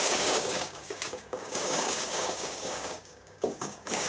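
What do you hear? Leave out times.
Yellow padded mailing envelope being torn open and handled, its paper and bubble lining crinkling and rustling, with bubble-wrapped contents slid out. The rustling comes in spells with two short breaks.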